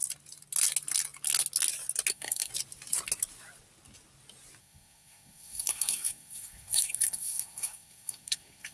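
Foil wrapper of a Pokémon booster pack crinkling and tearing as it is opened, in two spells of sharp crackles with a quiet pause between.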